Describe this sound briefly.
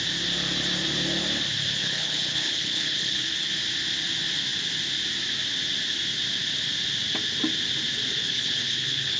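Steady, high-pitched insect chorus that drones unbroken throughout.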